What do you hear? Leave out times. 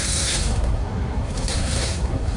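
Footsteps crunching on dry fallen autumn leaves, a crackly rustle with each step, with a low wind rumble on the microphone underneath.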